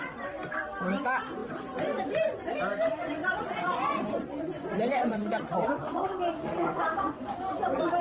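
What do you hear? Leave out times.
Several people talking at once: overlapping conversational chatter.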